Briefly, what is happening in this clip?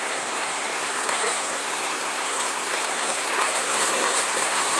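Muddy floodwater running fast along a flooded village road: a steady rushing of water.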